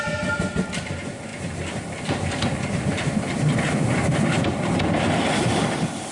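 W.G. Bagnall saddle-tank steam locomotive Florence No 2: its steam whistle stops about half a second in, then the engine runs close past with steam exhaust and uneven knocks of wheels over the rails, loudest as it passes and dropping away near the end.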